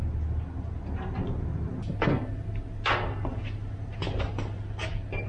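Light clicks and knocks of hands working the rotisserie motor and its plug at the side of a pellet grill, over a steady low hum. One sharper knock comes about two seconds in and another a second later, then a quick run of small clicks near the end.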